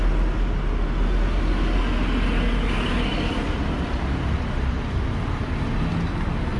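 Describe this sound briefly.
Busy street traffic.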